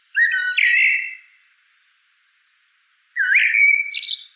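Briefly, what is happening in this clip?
Northern mockingbird singing.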